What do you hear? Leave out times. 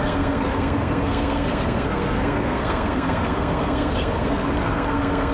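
A Belgian Malinois trotting on asphalt beside a rolling bicycle, its quick light footfalls heard against a steady outdoor background.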